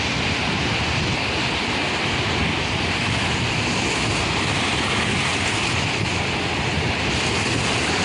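Small sea waves breaking and washing on a beach, a steady surf noise that swells slightly about halfway through, with wind buffeting the microphone.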